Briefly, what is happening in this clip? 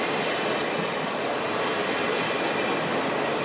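Steam locomotive C61 20 and five old-style passenger coaches rolling slowly past with the steam shut off: no exhaust beats, just the wheels clattering over the rail joints and some wheel squeal.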